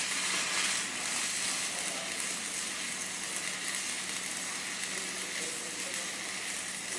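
Stick-welding (SMAW) arc struck right at the start, then crackling and sizzling steadily as a hot pass is run on 6-inch schedule 80 steel pipe.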